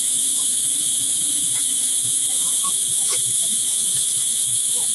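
A steady high-pitched chorus of crickets, with a few faint clicks and rustles of leaf-wrapped parcels being settled into a metal pot.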